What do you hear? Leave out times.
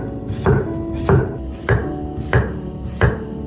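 Kitchen knife slicing a cucumber into thin rounds on a wooden cutting board.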